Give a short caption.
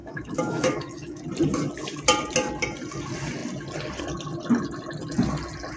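Metal ladle stirring and scraping chicken curry in a metal pot, with the masala sizzling and bubbling as the chicken is fried down (bhuna) before water is added.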